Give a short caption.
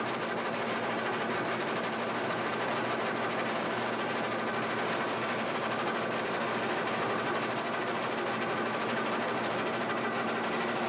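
Giddings & Lewis mill running steadily under power feed: a continuous machine whir with several constant tones and no change in speed.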